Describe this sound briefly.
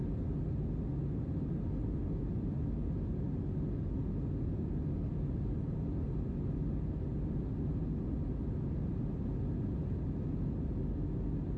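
Steady low roar inside the cabin of an Airbus A320-232 in the climb: its IAE V2500 turbofan engines and the airflow over the fuselage.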